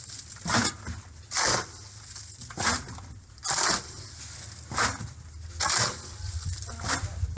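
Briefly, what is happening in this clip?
Masonry work with concrete blocks and mortar.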